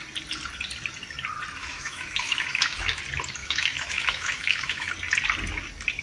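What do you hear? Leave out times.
Water poured from a glass jar into an aluminium pot packed with squash pieces and piloncillo, trickling and splashing faintly over the chunks.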